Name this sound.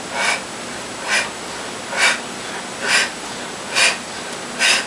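breathing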